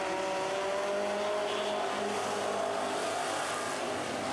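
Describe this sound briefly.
Several dirt-track street stock race cars running together, their engine notes overlapping and rising and falling as the cars go through the turns and past.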